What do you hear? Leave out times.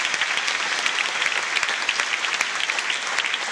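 Audience applauding.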